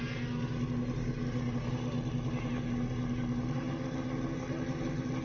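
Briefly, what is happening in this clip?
Open-wheel racing car engines idling loudly and steadily.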